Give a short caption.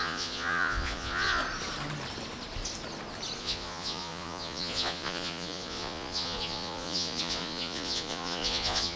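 Small birds chirping, with many short high chirps scattered throughout over a steady background hush.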